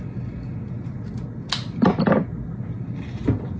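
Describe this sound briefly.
Scissors snipping through rose stems: a few sharp snips and knocks.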